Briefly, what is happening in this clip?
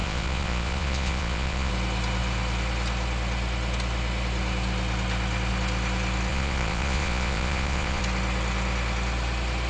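Bucket truck's engine idling steadily, running the hydraulics while the boom moves.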